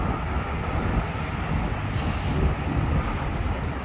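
Steady low rumble of road and traffic noise while travelling along a city street.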